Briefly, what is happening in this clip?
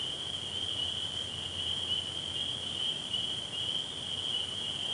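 Crickets trilling in one steady, unbroken high-pitched chorus.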